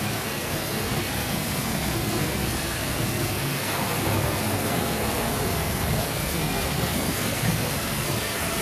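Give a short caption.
Steady rush of falling water from an artificial rainforest waterfall, an even hiss that does not let up.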